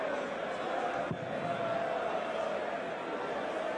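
Steel-tip darts striking a bristle dartboard: one sharp thud about a third of the way in and another right at the end, over the steady noise of a large arena crowd.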